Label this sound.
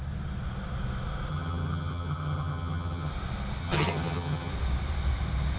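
rumble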